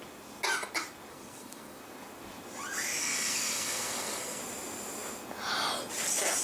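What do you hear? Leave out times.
A child blowing hard through a straw pushed into a ball of slime: a few short, sharp puffs.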